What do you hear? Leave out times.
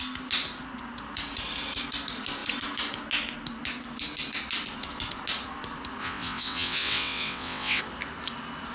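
Fingertips tapping and pressing on a cream-covered face during a facial massage.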